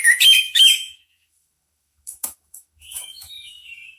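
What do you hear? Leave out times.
Orange-headed thrush singing.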